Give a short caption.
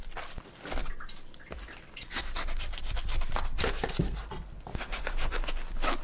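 Fresh napa cabbage crunching and snapping as its leaves are torn off and the head is pulled apart by hand.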